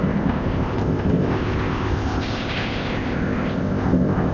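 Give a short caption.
Snowmobile engine running at speed, with wind and snow rushing past.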